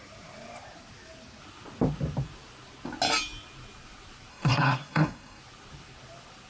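Enamelware handled on a wooden table: a dull knock about two seconds in, a ringing clink a second later as the enamel pot's lid comes off, then two loud clanks about half a second apart as the lid is set down.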